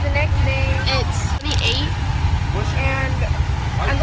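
Steady low rumble of a bus heard from inside the cabin, with voices talking over it.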